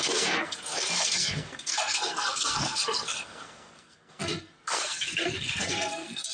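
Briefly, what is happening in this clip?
Scrap metal being pulled out of a van's metal load bed and dropped onto a pile.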